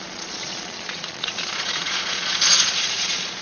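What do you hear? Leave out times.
Wet steel polishing shot and water pouring out of a rotary tumbler barrel onto a plastic mesh screen, a hissing rush of small metal pieces and liquid. It comes in two surges.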